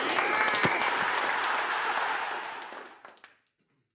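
Small audience applauding, the clapping tapering off and ending about three and a half seconds in.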